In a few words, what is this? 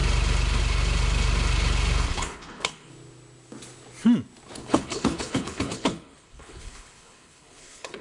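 snowmobile starter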